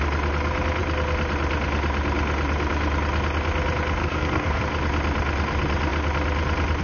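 Tractor engine running steadily, heard from the driver's seat, with a strong low hum.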